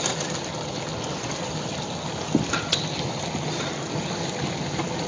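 Mutton biryani gravy boiling in a large metal pot over a wood fire: a steady bubbling hiss, with a couple of faint clicks a little past halfway.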